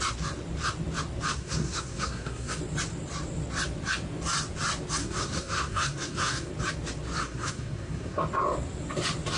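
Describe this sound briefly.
Paintbrush stippling and scrubbing thick baking-soda paint paste onto a hollow plastic pumpkin.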